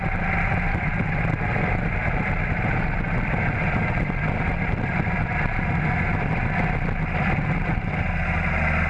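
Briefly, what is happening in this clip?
Cessna 152's four-cylinder Lycoming engine and propeller running at full takeoff power during the ground roll on a grass strip, the engine note rising slowly as speed builds.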